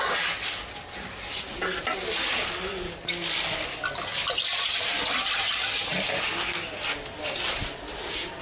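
Paye broth being ladled and poured: a metal ladle knocking a few times against the pot and mug, then the red, oily broth splashing from a plastic mug into a clay pot, loudest around five seconds in.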